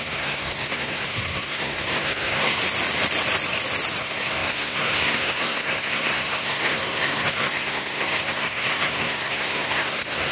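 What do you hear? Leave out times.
Heavy hail falling, a steady dense hiss of hailstones hitting the ground and fences.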